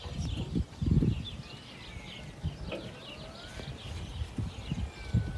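Small birds chirping and whistling, over irregular low thumps and rumble that are loudest at the start and again about a second in.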